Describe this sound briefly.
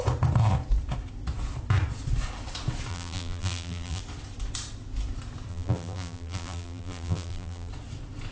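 A sheet of origami paper being folded and creased by hand.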